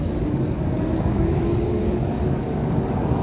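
Crotram TMK 2200 low-floor tram passing close by, a steady running noise with a low hum that rises in pitch.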